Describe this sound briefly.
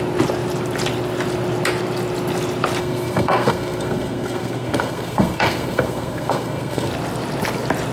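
Wooden spatula stirring and folding raw chicken wings in marinade in a plastic mixing bowl.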